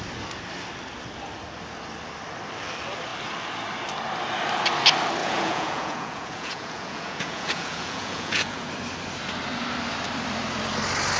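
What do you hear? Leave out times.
A car passing close by a moving bicycle.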